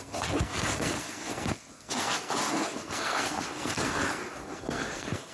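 Close rustling and shuffling from handling and moving about, with two sharp knocks about one and a half and four and a half seconds in.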